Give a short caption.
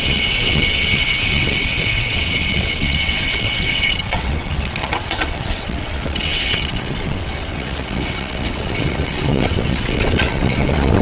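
Road bike ridden along the road.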